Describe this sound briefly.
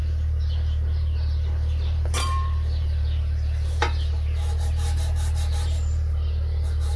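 A carbon motor brush being rubbed back and forth on 320-grit sandpaper, in several stretches of quick, even scratching strokes. The brush is being ground down narrower to fit its holder in a Mercedes auxiliary heater water pump motor. A steady low hum runs underneath, louder than the scratching.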